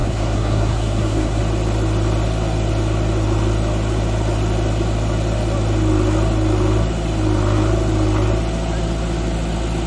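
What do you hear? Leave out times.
JCB backhoe loader's diesel engine running steadily.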